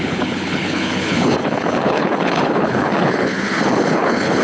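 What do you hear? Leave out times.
Class 142 Pacer diesel railbus pulling away and accelerating past.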